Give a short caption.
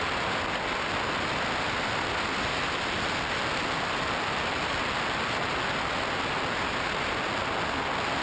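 Steady rush of airflow over the onboard GoPro's microphone on a Hobbyking Bixler RC model plane in flight: an even, loud hiss with no distinct motor tone.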